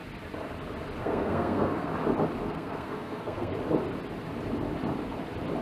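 Rolling thunder over steady rain. The rumble builds about half a second in, is loudest around one and a half seconds in, then rolls on in several swells and eases off near the end.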